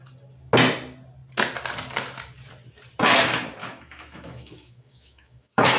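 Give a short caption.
A deck of tarot cards being shuffled by hand.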